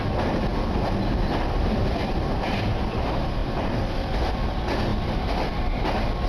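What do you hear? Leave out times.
Commuter electric train running, heard from inside the car: a steady rumble with wheels clicking now and then over rail joints.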